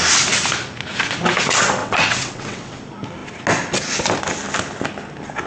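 Pages of a paperback picture book being turned and handled: several short paper rustles, with a sharp tap about three and a half seconds in.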